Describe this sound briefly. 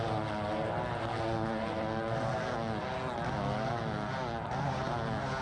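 Propeller-driven airplane flying, its engine running continuously while the pitch keeps rising and falling.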